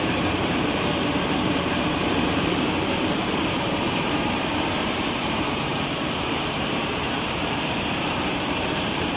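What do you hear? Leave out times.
Large in-line multi-cylinder Zichai marine diesel engine running steadily in an engine room: a loud, even mechanical din with no change in speed.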